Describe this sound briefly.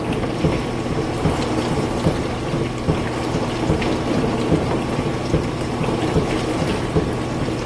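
Frigidaire LFBD2409LF2B dishwasher in the wash-heat step of its diagnostic test cycle: the wash motor hums steadily while water sprays and splashes inside the closed tub.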